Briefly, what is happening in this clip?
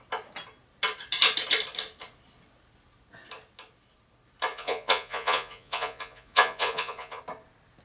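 Metallic clinks and rattles of a bolt, a frame bracket and hand tools being handled against a steel frame and workbench. They come in irregular bursts with quiet gaps between.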